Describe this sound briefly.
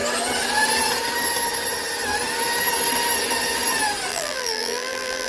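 KitchenAid Professional 5 Plus stand mixer motor whining steadily as its flat beater churns and shreds cooked pot roast in the steel bowl.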